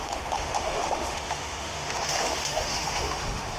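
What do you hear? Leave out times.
A hooked fish splashing and thrashing in shallow lake water as it is reeled in to the bank, with irregular clicks and splashes.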